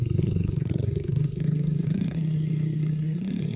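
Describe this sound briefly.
Yamaha TT-R110 dirt bike's small four-stroke single-cylinder engine idling.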